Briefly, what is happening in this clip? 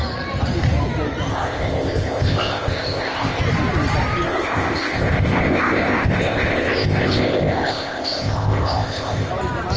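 Basketball bouncing on a wooden gym floor during play, with steady chatter from players and spectators around the court.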